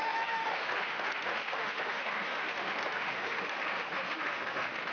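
Audience applauding: a roomful of people clapping.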